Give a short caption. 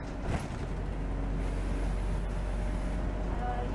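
Scania N94UD double-decker bus's diesel engine running steadily under way, heard from inside the upper deck.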